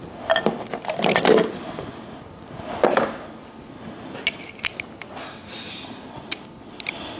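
Scattered light metallic clinks and knocks of hand tools and small engine parts being picked up and put down, about a dozen short taps, the loudest around a second in.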